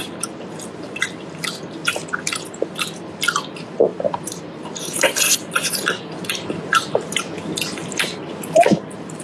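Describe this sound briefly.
Close-up chewing of braised pig's ear and skin.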